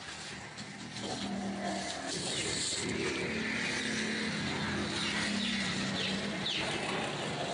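A motor vehicle engine running steadily, its hum building about a second in, with a series of short high chirps in the second half.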